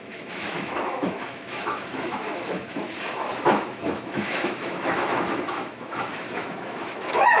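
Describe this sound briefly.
Three-week-old puppies whimpering and giving short squeaky yips, many separate small calls scattered throughout.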